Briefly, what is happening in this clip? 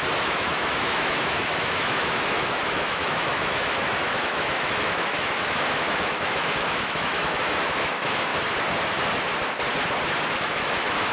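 A long string of Chinese firecrackers going off loud in a dense, unbroken rapid crackle of bangs, starting abruptly as the fuse reaches the string.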